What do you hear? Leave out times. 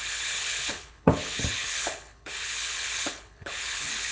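Breville Oracle BES980 steam wand auto-purging after being pushed down.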